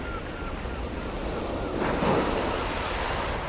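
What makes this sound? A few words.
waves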